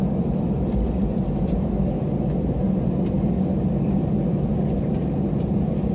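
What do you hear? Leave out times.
Steady low rumble inside the cabin of an Airbus A320 taxiing, from its jet engines at low thrust and its wheels rolling over the taxiway.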